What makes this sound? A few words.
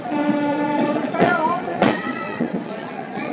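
train horn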